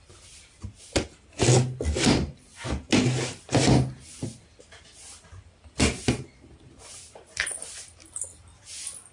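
Wooden cupboard doors knocked and rattled as a small child tugs at their metal handles: a string of sharp wooden knocks and thuds, most of them between about one and six seconds in, with softer clicks in between.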